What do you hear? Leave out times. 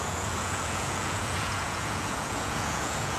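Wind buffeting the microphone outdoors.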